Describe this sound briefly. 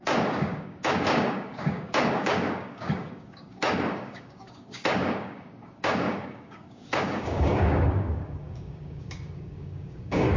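Gunshots ringing out in an indoor shooting range, each sharp crack trailing off in the hall's echo.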